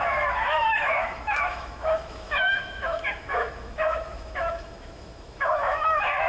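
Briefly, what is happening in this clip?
A pack of rabbit-hunting beagles baying and yelping in short, overlapping cries.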